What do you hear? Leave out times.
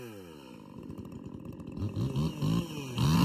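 Two-stroke chainsaw held at full revs in the cut through hard beech.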